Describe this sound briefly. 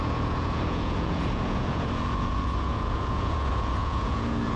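KTM Duke motorcycle's single-cylinder engine pulling hard under acceleration at highway speed, mixed with heavy wind rush on the microphone.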